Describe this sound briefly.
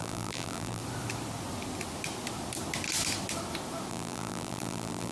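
A wood fire in a sap-boiling stove crackling.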